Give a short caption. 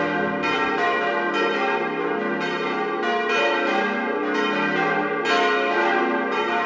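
Four steel church bells cast by the Böhler works in Kapfenberg, swinging together in a full peal.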